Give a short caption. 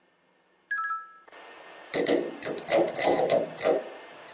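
A brief metallic clink.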